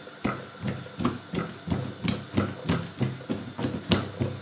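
Hands rounding a ball of soft brioche dough on a steel work surface: a run of soft thumps and taps, about three a second, as the dough is turned and tucked under to close it.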